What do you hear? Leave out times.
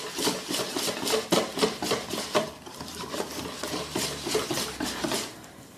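Wire whisk beating thick oat pancake batter in a stainless steel bowl: rapid, continuous clicking and scraping of the wires against the metal, with a few brief pauses.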